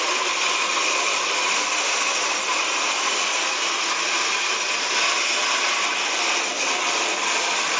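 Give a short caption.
Small electric gear motors of two tethered hobby robots whirring steadily while the robots drive and push against each other, a continuous mechanical whine with no pauses.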